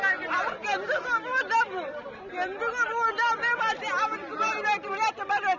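Speech: a woman talking in Malayalam into news microphones, with crowd chatter around her.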